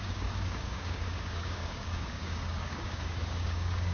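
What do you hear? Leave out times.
Small waterfall trickling and splashing into a pond.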